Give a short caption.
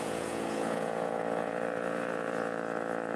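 Traffic climbing a hill.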